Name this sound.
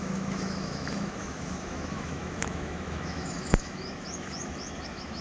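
electric locomotive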